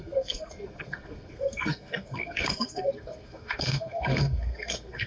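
A person chewing boneless chicken bites in barbecue sauce: scattered wet mouth clicks and smacks at irregular moments, the loudest about two and a half and four seconds in.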